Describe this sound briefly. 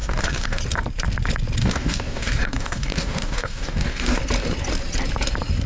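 Mountain bike riding down a rough trail: a steady wind rush on the microphone with constant rattles and knocks from the bike over the ground.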